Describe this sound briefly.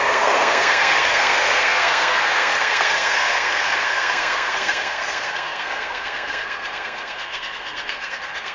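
LNER A4 Pacific steam locomotive approaching at speed with its train.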